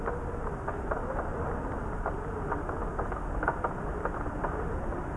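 Rain pattering, with irregular drops tapping on a window over a steady hiss of rainfall. A faint whistle of wind rises and falls slowly underneath.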